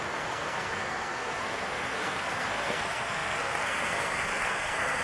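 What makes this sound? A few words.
ambient noise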